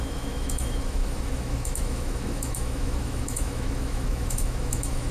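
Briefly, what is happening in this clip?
Irregular clicking of a computer mouse and keyboard over a steady low hum.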